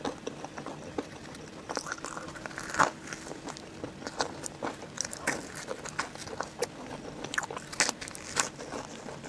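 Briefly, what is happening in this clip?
Close-miked biting and chewing of whole-wheat bread slices spread with jam and peanut butter.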